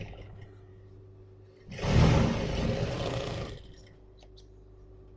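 Industrial sewing machine stitching in two short runs, the first stopping about half a second in and the second lasting nearly two seconds, with the motor humming steadily in between. A couple of small clicks near the end.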